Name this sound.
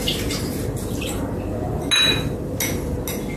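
glass bowl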